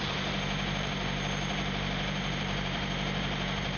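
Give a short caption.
Heavy diesel vehicle engines idling: a steady hiss and rumble.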